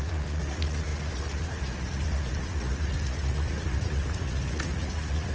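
Steady outdoor noise: an even hiss over a strong low rumble, with a few faint ticks.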